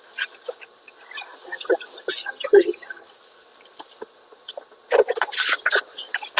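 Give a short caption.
Clear plastic wrap crinkling and crackling as a hand presses and rubs it down over wet ink on paper.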